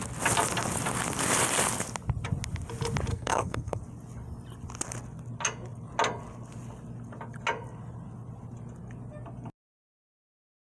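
Metal clinks and rustling handling noise from hand tools and parts being worked under a go-kart: a few sharp, separate clanks, with a steady low hum underneath. The sound cuts off abruptly about nine and a half seconds in.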